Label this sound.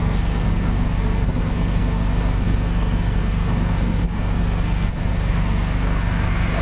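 vehicle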